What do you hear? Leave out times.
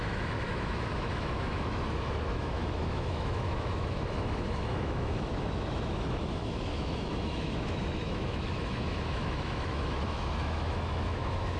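Riding sound of a 2005 Suzuki GSX-R750 on the road: steady rush of wind over the handlebar-mounted microphone with the inline-four engine running underneath.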